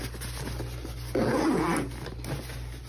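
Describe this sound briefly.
Zipper of a packed fabric sling bag being pulled closed, two rasping strokes.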